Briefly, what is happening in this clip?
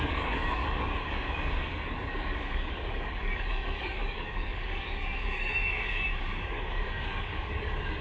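Norfolk Southern mixed freight train's cars (boxcars, covered hoppers, a tank car and centerbeam flatcars) rolling past close by: a steady, loud rumble of steel wheels on the rails.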